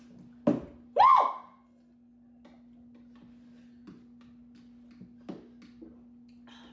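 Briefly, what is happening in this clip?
A laugh.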